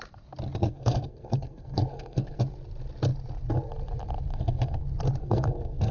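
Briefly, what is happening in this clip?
Wind buffeting the microphone of a camera riding along a mountain-bike race course.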